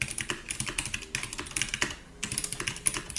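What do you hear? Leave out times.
Typing on a mechanical keyboard with stock, unlubricated Gateron Yellow linear switches: a fast, continuous run of keystroke clacks with a couple of brief pauses. The switches sound scratchy and loud, like 'just a bit of noise', a 'Cherry MX Blue in sheep's clothing', as untreated stock switches typically do before lubing.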